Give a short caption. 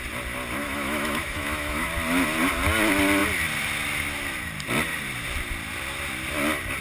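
2011 Kawasaki KX250F's four-stroke single-cylinder engine revving hard under throttle on a motocross track, the pitch climbing and dropping again and again through shifts and throttle changes.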